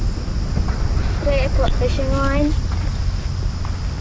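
A voice speaking briefly, with a single sharp click about two seconds in, over a steady low rumble.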